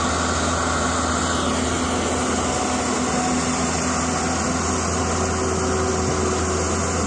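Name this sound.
excavator engine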